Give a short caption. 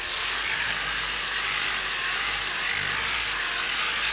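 Abrasive paper sanding cured body filler (Bondo) on a truck body: a steady, scratchy hiss with repeated strokes.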